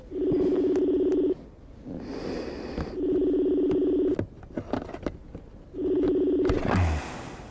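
Smartphone's outgoing-call ringing tone from its speaker: three rings about a second long with short pauses between them. A sharp knock comes near the end.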